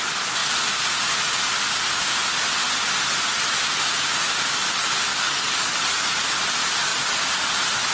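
Heavy rain pouring down steadily onto roofs and a flooded yard, an even, unbroken hiss.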